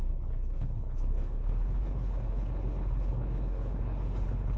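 Diesel engine of a Renault Class 2 rigid lorry running as it drives slowly along a narrow lane, a steady low drone heard inside the cab.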